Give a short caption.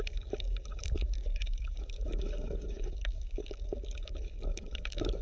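Sea water lapping and sloshing among concrete breakwater blocks, with many irregular small splashes and clicks.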